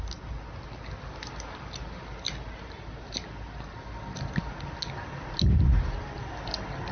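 Close-up chewing of a soft chewy sweet, with short wet mouth clicks every second or so. A single low thump about five and a half seconds in is the loudest sound.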